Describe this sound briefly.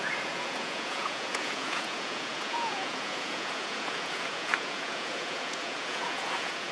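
Steady outdoor background hiss.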